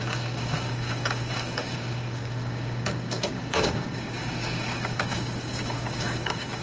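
Small scattered clicks and taps of a screwdriver and screws being worked by hand while fastening the cover of a Kirby upright vacuum cleaner, with one sharper click about three and a half seconds in. A steady low hum runs underneath.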